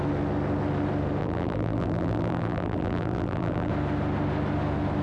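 Paramotor engine running steadily at one constant pitch in flight, with wind rushing over the microphone.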